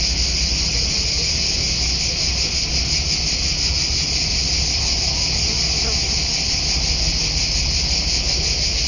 Jelsa, Hrvatska - Graveyard soundscape
Sounds of crickets, distant boat engines and people on the distatn beach. Sounds recordend on the graveyard with Zoom h4n.
9 August 2014, 13:55